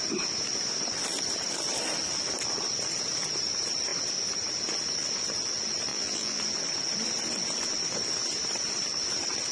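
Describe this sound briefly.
A steady, high-pitched insect drone of crickets or cicadas, with scattered soft rustles and clicks of leaf litter and soil being handled as mushrooms are pulled from the ground.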